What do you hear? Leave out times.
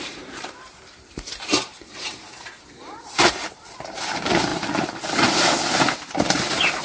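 Handling noises while flatbread is wrapped.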